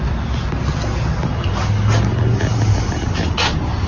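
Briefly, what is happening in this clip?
Low, steady engine rumble that grows gradually louder.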